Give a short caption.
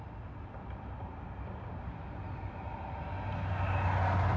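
A vehicle passing close by over a steady low engine hum.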